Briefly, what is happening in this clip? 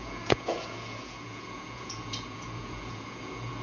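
Panch phoron seeds and dried red chillies crackling and popping in hot oil in an iron kadai, over a steady hiss.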